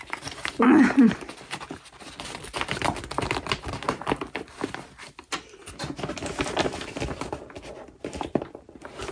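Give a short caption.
Paper and bubble-padding of a large kraft cushion mailer rustling and crinkling in the hands as it is handled and turned over, in irregular bursts.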